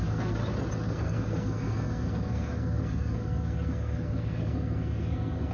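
Wind buffeting the microphone on an open beach: a steady, fluttering low rumble.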